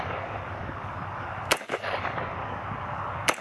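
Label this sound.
pistol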